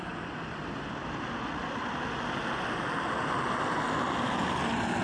Soundscapes > Urban
Car passing by, recorded with a mobilephone Samsung Galaxy S25, recorded in windy and rainy evening in Tampere suburban area. Wet asphalt with a little gravel on top and car had wintertyres